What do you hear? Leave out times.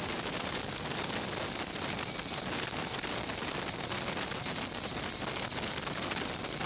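Kerosene-fuelled gas turbine engine of a Rover Jet 1 recreation running steadily while the car is driven at speed: a continuous high-pitched whine over a dense rush, with wind buffeting the microphone in the open cockpit.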